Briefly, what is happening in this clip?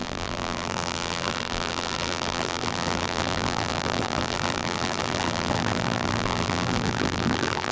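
Seaside ambience.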